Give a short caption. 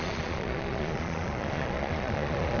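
A steady low engine rumble that grows slightly louder.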